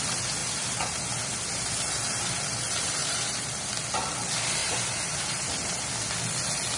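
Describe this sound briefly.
Chicken pieces sizzling steadily on the wire rack of an electric grill, fat and juices hissing over the hot heating elements.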